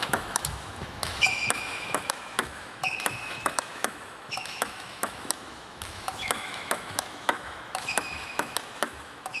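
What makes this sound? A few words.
table tennis ball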